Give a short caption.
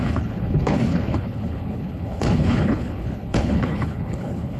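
Aerial firework shells bursting: a string of about eight sharp booms, some in quick pairs, each trailing off in an echo.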